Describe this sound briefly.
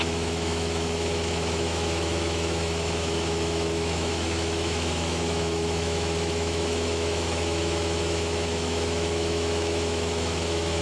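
Cessna 172's engine and propeller at full climb power, a steady drone with several even hum tones, heard through the headset intercom.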